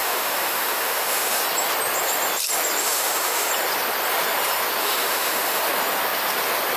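Steady outdoor hiss of insects and gently flowing stream water, with one sharp click about two and a half seconds in.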